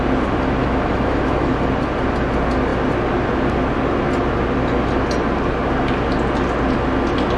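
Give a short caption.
Steady mechanical hum of a running kitchen appliance or fan, with a few faint light ticks as seasoning is shaken into the pot.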